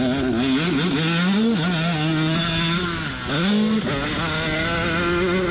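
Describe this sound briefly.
KTM SX 125 two-stroke single-cylinder motocross engine heard on board at speed, its revs rising and falling with the throttle.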